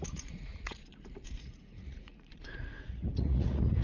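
Wind buffeting the camera microphone, growing louder near the end, with a scatter of light clicks early on from hands working a crankbait out of a bass's mouth.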